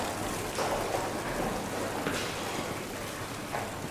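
Steady hiss-like background noise of a large hallway, with a few soft footsteps on a hard floor about a second and a half apart.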